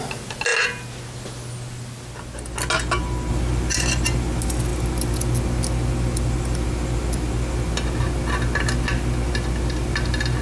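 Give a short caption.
Drill press running and drilling a hole through an aluminium angle bracket.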